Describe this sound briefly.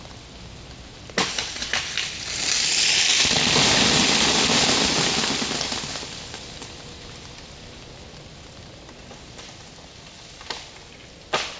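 Ice-laden tree branches cracking and breaking.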